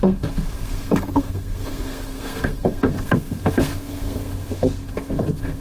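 Irregular wooden knocks and clunks as a timber sister piece is manoeuvred and tapped into place against the frames in a wooden boat's bilge, over a steady low hum.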